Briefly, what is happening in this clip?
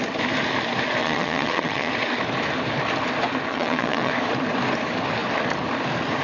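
Steady rush of wind over an action camera's microphone mixed with tyre and drivetrain noise from a mountain bike ridden fast on a dirt trail.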